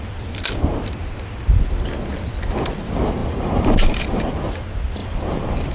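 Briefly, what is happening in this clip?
Spinning rod and reel handled during a recast: four sharp clicks.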